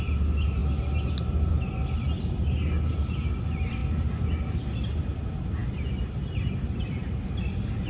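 Small birds chirping again and again in short, quick calls, over a low steady rumble.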